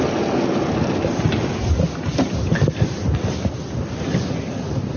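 Steady room noise with soft rustling and a couple of faint knocks about two and two and a half seconds in.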